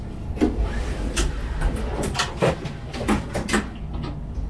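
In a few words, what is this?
train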